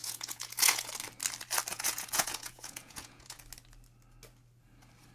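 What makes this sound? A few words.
card pack wrapper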